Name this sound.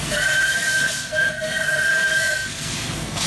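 steam locomotive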